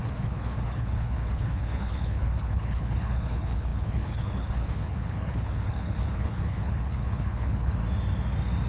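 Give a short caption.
Two Norfolk Southern diesel freight locomotives approaching at low speed, their engines making a steady low rumble that grows gradually louder as they draw near.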